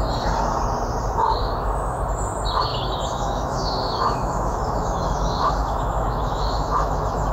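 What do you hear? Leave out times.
Small birds chirping and calling over a steady low background hum.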